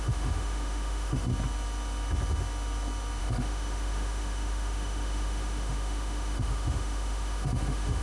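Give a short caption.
Steady electrical hum from the recording chain, with about eight soft, low thumps scattered through it as keys are typed on a computer keyboard.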